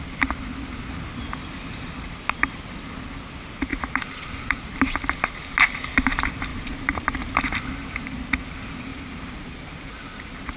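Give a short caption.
Choppy water sloshing and a low wind rumble on the microphone, with many scattered sharp clicks and taps.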